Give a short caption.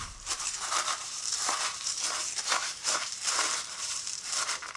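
Crushed glass grains, wet with alcohol ink, being stirred with a wooden stick in a clear cup: a gritty, crackling scrape of glass on glass.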